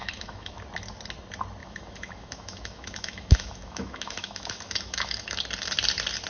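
Mustard seeds popping and crackling in hot coconut oil in a small pan as a tempering (oggarane) begins. The pops grow denser toward the end. A single dull knock sounds about three and a half seconds in.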